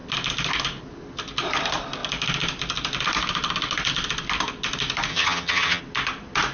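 Fast typing on a computer keyboard in quick bursts of key clicks, with a short pause about a second in and two louder key strikes near the end.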